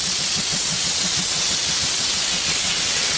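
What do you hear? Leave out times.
C12-class steam tank locomotive working hard with its train: a regular beat of exhaust chuffs.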